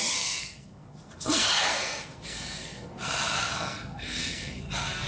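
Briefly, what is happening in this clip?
A woman gasping, whimpering and sobbing in pain over a steady low rumbling drone.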